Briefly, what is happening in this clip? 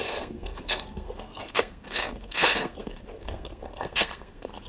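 Close-miked wet eating sounds: soupy noodles slurped in and chewed, with irregular wet smacks and clicks and an occasional fork scraping the steel bowl.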